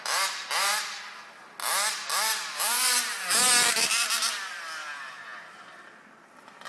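Bizeta BZM Micro 40cc two-stroke engine in an HPI Baja 5T 1/5-scale RC buggy, revved in a string of quick blips with the pitch sweeping up and down. It is loudest as the car passes close about three and a half seconds in, then gives a long falling tone and fades as the car pulls away.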